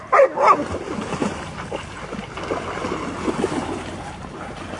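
A dog barks three times in quick succession, then dogs swim through the pond with steady sloshing and splashing of water.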